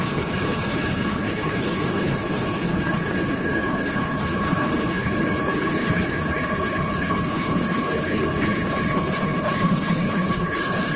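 BNSF freight train cars rolling past, with the steady rumble and rattle of wheels on the rails and a steady high-pitched ring over it.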